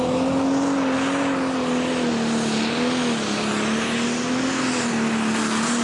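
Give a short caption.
Pro Stock pulling tractor's turbocharged diesel engine running flat out under load on the brake sled, its note wavering slightly.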